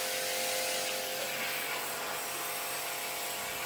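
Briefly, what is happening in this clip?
Portable electric pressure washer running, its motor humming steadily under the hiss of the water jet spraying an air conditioner's indoor coil.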